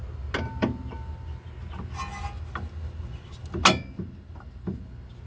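Metal clinks, knocks and a short scrape as a disc brake caliper is worked down over new brake pads, with the sharpest click about three and a half seconds in.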